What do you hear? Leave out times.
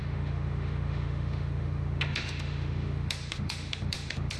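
Ratchet wrench clicking on the cylinder-head bolts of an Audi 2.5 TFSI five-cylinder during angle tightening. A few scattered clicks come first.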